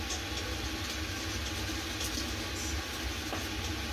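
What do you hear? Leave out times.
Steady low rumble and hiss in a small kitchen.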